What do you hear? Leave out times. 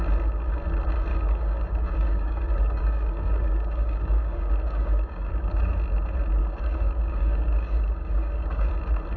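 Wind buffeting a GoPro Hero4's microphone while riding a bicycle: a loud, steady low rumble with an even hiss above it.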